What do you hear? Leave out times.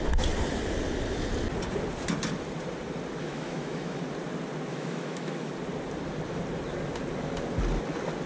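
Steady rush of fast water in a dam's spillway outflow.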